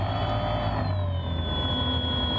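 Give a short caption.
Brushless electric motor and propeller of a Kyosho Spitfire 50 EP model plane (Scorpion 4020-10 turning an 11x10 APC prop), heard from inside the cockpit as it taxis.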